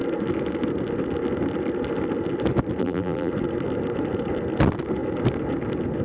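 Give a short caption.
Steady rushing wind and road noise from a road bike ridden at speed, with a few sharp clicks scattered through it.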